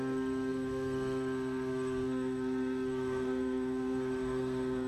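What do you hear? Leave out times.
An FPV model aircraft's motor and propeller, heard through its onboard camera, running at a steady throttle.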